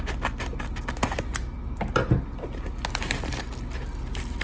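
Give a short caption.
Scissors cutting through a plastic mailer in a quick run of sharp snips.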